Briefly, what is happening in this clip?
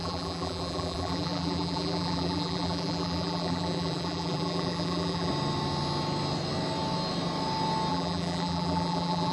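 Water-cooled chiller plant running: compressors and circulating pumps giving a steady mechanical hum with several constant tones over a noise floor.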